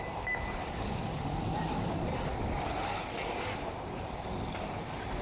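1/10-scale 4WD RC off-road buggies running around the track, their motors whining up and down in pitch over wind noise. Two short high beeps sound right at the start.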